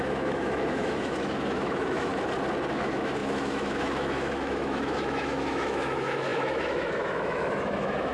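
Rescue helicopter running close by: a steady, loud rotor and engine noise whose tones slowly slide in pitch as it moves.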